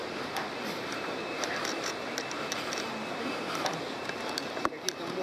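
Steady rushing noise of river water flowing beneath a catwalk, with the footsteps of people walking on it and a few sharp clicks, the loudest about four and a half seconds in.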